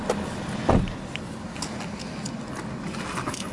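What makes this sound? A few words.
car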